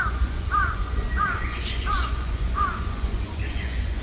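A crow cawing five times in an even series, about one caw every two-thirds of a second, each caw rising then falling in pitch. Fainter chirps from other birds and a steady low rumble sit underneath.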